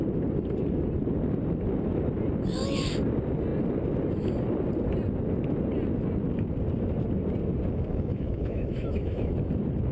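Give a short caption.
Wind buffeting the microphone: a steady, loud, rough low rumble.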